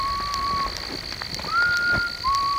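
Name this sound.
whistling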